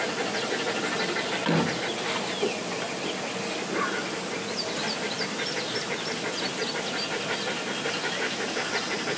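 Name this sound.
dog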